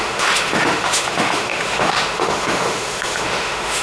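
Footsteps on a wood floor: a run of soft steps, with one sharp click just after three seconds in.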